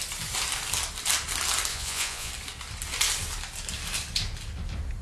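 Thin clear plastic bag rustling and crinkling in irregular bursts as a hand digs into it and pulls out wasabi-coated peanuts, over a steady low hum.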